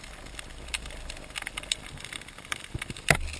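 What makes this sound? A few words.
underwater noise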